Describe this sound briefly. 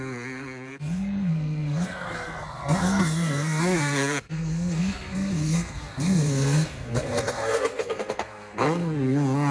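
Dirt bike engines revving hard and easing off again and again, the pitch rising and falling with the throttle. The sound breaks off suddenly several times as one run gives way to the next.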